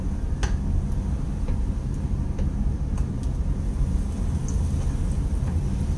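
Wooden spatula tapping and scraping against a nonstick frying pan as a slice of bread is turned in ghee: a few light clicks, the clearest about half a second in, over a steady low hum.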